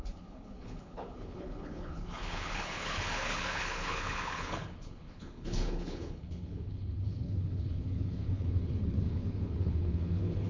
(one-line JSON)
{"title": "Rosenthaler Platz, Aufzug U8", "date": "2008-07-13 18:30:00", "description": "Sonntag, 13.07.2008, 18:30\nAufzug zwischen U8 und Zwischenbene, männliche Ansagerstimme. Umsteigen erforderlich, wenn man Strassenniveau erreichen möchte.", "latitude": "52.53", "longitude": "13.40", "altitude": "40", "timezone": "Europe/Berlin"}